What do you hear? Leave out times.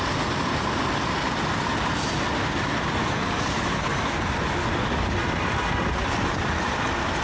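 Diesel engines of parked fire trucks running steadily, with aerial ladders raised, over general street noise.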